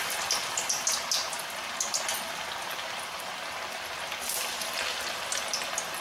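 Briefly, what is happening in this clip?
Bread vadas deep-frying in hot oil in a stainless-steel kadai.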